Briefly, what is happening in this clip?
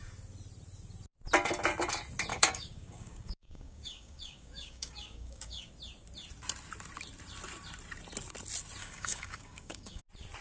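Birds chirping and calling in repeated short falling notes.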